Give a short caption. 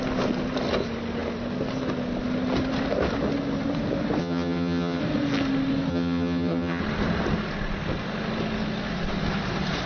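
Nissan Navara NP300 ute's engine pulling up a steep rocky track, its note wavering up and down with the throttle, with stones clicking and knocking under the tyres.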